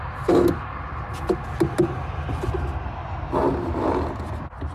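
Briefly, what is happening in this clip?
Bungee cords being stretched and hooked: a handful of sharp clicks and clacks as the metal hooks knock together and catch, with rustling handling noise between them.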